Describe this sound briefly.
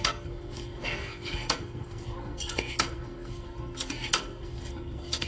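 Irregular clacks and clatter as a dog stamps on the plastic foot pedal of a step-on dog water fountain and noses at it, over a steady low hum.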